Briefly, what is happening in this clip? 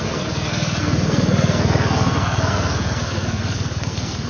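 Engine of a passing motor vehicle.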